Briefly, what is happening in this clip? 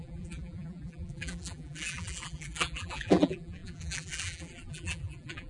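Box-cutter blade shaving thin slices off a glitter-coated glycerin soap: a soft scraping as the blade draws through.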